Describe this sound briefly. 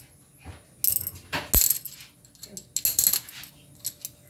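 A series of sharp clicks and knocks of small hard objects being handled.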